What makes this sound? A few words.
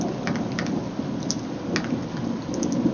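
thunderstorm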